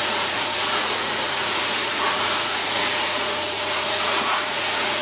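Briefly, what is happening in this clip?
Canister vacuum cleaner running steadily, with a high whine over its motor noise, as its floor nozzle is drawn over a German shepherd's fur.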